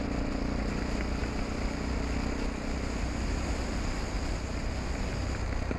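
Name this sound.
motorcycle engine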